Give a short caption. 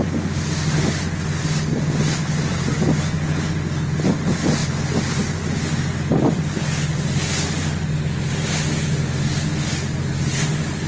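A motorboat's engine runs steadily under way, with water rushing and splashing along the hull and wind buffeting the microphone.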